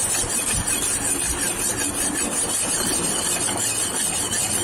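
Knife blade scraping along the skin of a Spanish mackerel in repeated short rasping strokes, as the fish is scaled and cleaned.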